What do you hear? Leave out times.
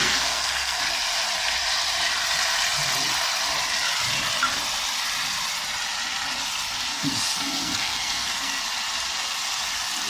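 Tomatoes, green chillies and garlic frying in an aluminium karahi: a steady sizzling hiss, with a few light clicks and a low knock along the way.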